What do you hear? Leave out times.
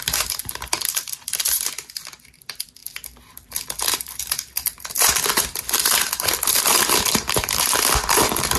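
Foil wrapper of a Donruss football card pack being torn open and crinkled by hand, in two spells of crackling with a short pause between.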